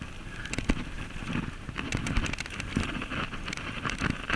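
Downhill mountain bike rolling over a loose dirt track. The tyres crunch and the bike rattles, with frequent sharp clicks and knocks that come thicker from about halfway through.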